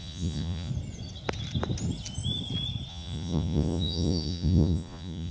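Several birds chirping and calling with short high whistled notes, over an irregular low rumble on the microphone.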